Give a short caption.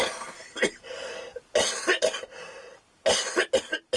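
A man's coughing fit, a "coughing collapse".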